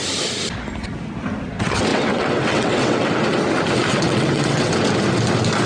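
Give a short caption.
Shopping trolley pushed across a supermarket floor.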